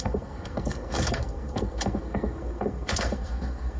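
Light, irregular clicks and jingles of a car key ring being handled and turned in the ignition of a 2012 Ford Territory, with a couple of sharper clicks about a second in and about three seconds in.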